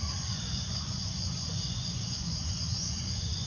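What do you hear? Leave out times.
Steady high-pitched chorus of forest insects.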